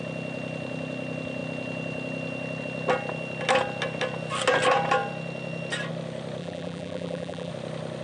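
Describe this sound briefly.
Yuchai YC15-7 mini excavator's diesel engine running steadily while the hydraulics work the arm.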